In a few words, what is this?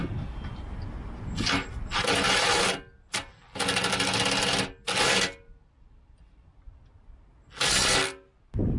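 impact driver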